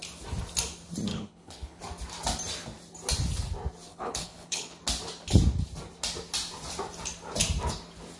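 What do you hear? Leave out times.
A young dog playing tug-of-war over a fabric ring toy, making dog noises amid irregular scuffles and knocks, with louder bursts now and then.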